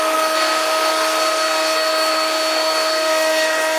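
Table-mounted router with a corner lock cutter running at full speed while a pine drawer side is fed past it, cutting the groove for the drawer bottom. A steady high whine over the rushing noise of the cut.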